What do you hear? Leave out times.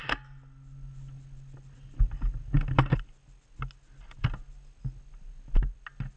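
Handling noise from a body-worn or hand-held camera jostled as its wearer moves about: a steady low rumble with irregular knocks and rustles.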